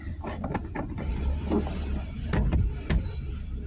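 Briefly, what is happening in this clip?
A run of irregular knocks and clicks from hands working at a car's plastic interior trim while tucking in a dash cam wire.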